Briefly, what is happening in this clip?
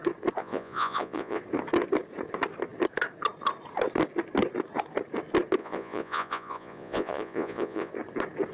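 A person biting and chewing hard, brittle brown sticks close to an earphone microphone.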